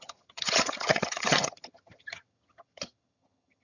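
Foil trading-card pack wrapper crinkling as it is torn open and handled: a dense crackle lasting about a second, then a few light ticks as the cards are handled.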